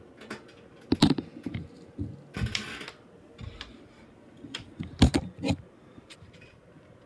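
Scattered clicks and knocks of things being handled and moved about, with two louder knocks about a second in and near the middle, and a short clatter between them.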